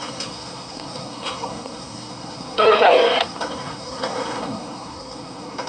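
Short bursts from a handheld scanner radio: one loud burst about two and a half seconds in, then two shorter, weaker ones, with steady hiss beneath.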